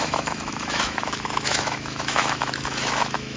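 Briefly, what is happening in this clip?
Footsteps crunching irregularly on icy, frozen snow, over the steady low hum of a portable generator running.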